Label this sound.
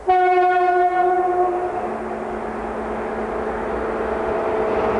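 diesel locomotive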